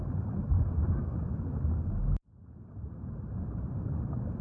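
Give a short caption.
Underwater ambience: a steady low rumble and wash of moving water.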